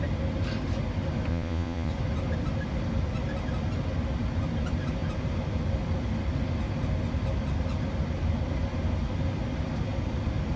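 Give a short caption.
Steady cabin noise of an Airbus A380-800 in descent, heard from a window seat: a low, even rumble of engines and airflow with a faint steady hum.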